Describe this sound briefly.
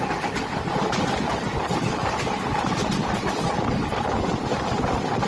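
Passenger train running at speed, its wheels clicking over rail joints under a steady rush of running noise.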